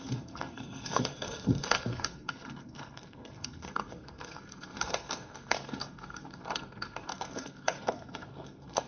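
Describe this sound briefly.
Small dog eating dry kibble from a bowl: a continuous, irregular run of crisp crunches and clicks as it chews and the pieces knock about in the bowl.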